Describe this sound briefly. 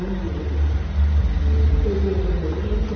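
BMW 316i's 1.6-litre turbocharged four-cylinder engine idling, a steady low rumble.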